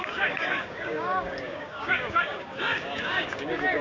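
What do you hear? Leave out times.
Several men's voices talking and calling out over one another at a football match, an overlapping chatter with no single clear speaker.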